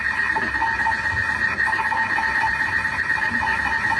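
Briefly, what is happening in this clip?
Thermomix cooking machine running during its cook cycle, its motor turning the blade to stir the stew. It gives a steady whirring whine that does not change.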